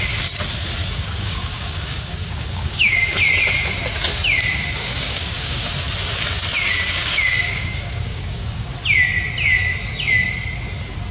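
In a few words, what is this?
bird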